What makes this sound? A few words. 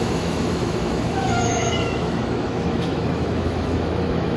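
electric train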